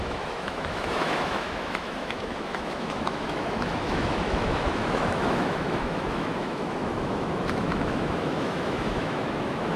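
Surf washing onto the beach, with wind on the microphone and a few faint clicks scattered through.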